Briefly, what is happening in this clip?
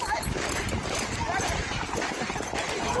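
Horse hooves clip-clopping at a walk, with people talking in the background.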